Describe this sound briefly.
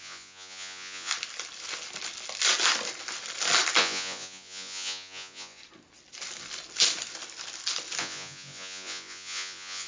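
Plastic bubble wrap crinkling and crackling as hands cut and pull it open around a small wrapped item.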